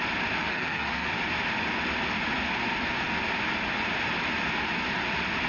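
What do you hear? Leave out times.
Steady rush of a cave stream pouring over small waterfalls into pools in a limestone streamway.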